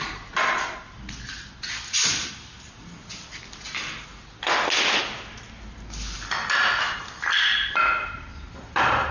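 A series of sharp metallic clanks at irregular intervals, roughly one or two a second, each ringing briefly: hard metal parts striking metal in a workshop.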